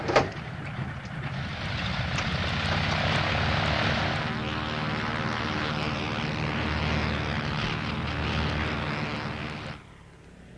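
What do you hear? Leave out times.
Propeller airliner's engines running at high power for takeoff.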